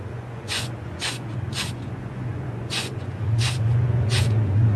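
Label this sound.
paint spray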